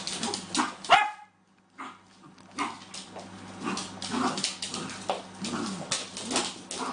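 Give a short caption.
Two small dogs, a Maltese puppy and a cockapoo, play-fighting.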